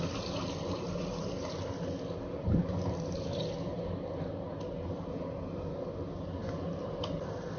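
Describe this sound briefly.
Chicken and green beans sizzling in a pot on a gas stove, with a few sharp knocks of utensils against the pot.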